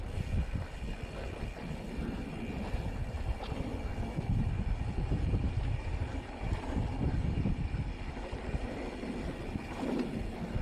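A mountain bike rolling over sandstone slickrock: tyre rumble and the bike's rattle, mixed with wind buffeting the rider's camera microphone. A few brief knocks come from bumps in the rock.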